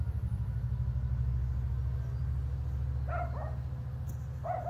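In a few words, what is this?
dog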